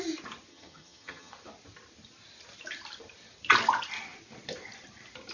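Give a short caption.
Shallow bathwater splashing and sloshing quietly as a toddler paddles her hands in the tub.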